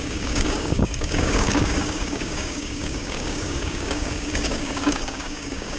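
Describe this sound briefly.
Mountain bike rolling down a dirt trail: steady tyre and rolling noise under a low hum.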